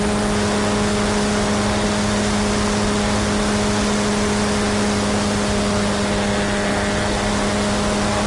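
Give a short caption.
A radio-controlled model airplane's motor and propeller running steadily in flight, heard from the onboard camera with wind rushing over the microphone.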